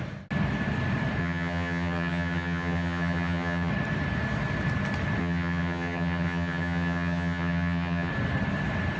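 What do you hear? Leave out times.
Steady low mechanical rumble with a faint, thin high-pitched whine above it.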